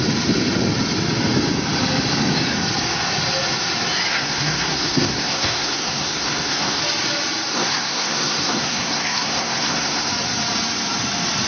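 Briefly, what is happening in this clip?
GWR 5600 class 0-6-2T steam tank locomotive No. 5643 working slowly with a train.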